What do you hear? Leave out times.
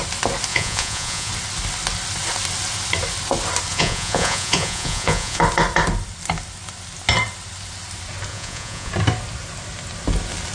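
Chopped red onion sizzling in hot oil in a nonstick wok, stirred with a wooden spatula that scrapes and taps the pan many times.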